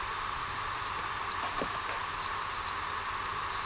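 Steady background hiss of the recording with a low hum beneath it, and one faint click nearly two seconds in.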